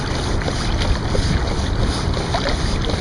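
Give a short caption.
Steady wind noise on the microphone, with water lapping against a kayak hull as it moves across the bay.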